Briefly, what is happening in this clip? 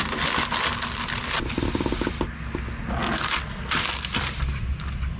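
Plastic sheeting crinkling and rustling in irregular bursts under gloved hands as the fibreglass mount is handled on it, with a few sharp snaps.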